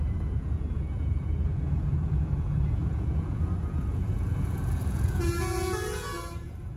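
Vehicle horn sounding once for about a second, its pitch stepping up partway through, over the steady low engine and road rumble of a moving vehicle.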